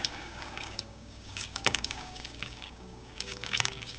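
Knitting needles clicking faintly and irregularly a few times as stitches are worked, with soft rustling of bulky yarn.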